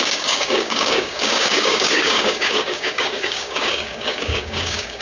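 Crunching of spicy corn tortilla chips being chewed, a close run of irregular crisp crunches.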